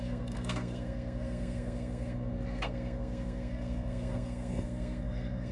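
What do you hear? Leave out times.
A fishing boat's engine running steadily, an even low hum with no change in speed, with a few faint clicks over it.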